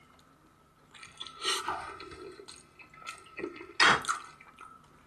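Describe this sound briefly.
A person chewing a bite of homemade pizza with the mouth closed, in short bursts between quiet gaps.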